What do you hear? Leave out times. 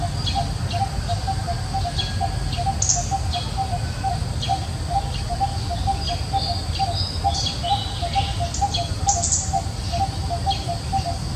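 Outdoor ambience of birds chirping in short scattered calls over a fast, evenly repeated low note and a steady low background rumble.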